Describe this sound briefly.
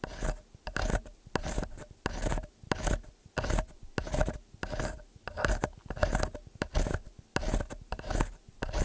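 A wooden ear pick scratching and scraping at a microphone's mesh capsule up close, making mock ear-cleaning sounds.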